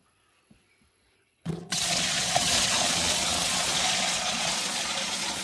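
Water poured from a plastic bucket into the plastic wash tub of a portable mini washing machine: a steady splashing rush of water that starts suddenly a little under one and a half seconds in, after a few faint knocks.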